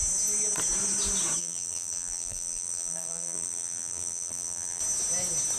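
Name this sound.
insects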